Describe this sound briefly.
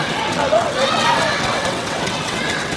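High-pitched young women's voices shouting and calling in a reverberant sports hall.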